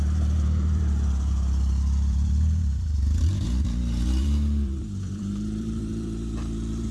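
1990 Isuzu Impulse XS four-cylinder engine running. It is revved up and down a few times about halfway through, then settles back to a steady idle.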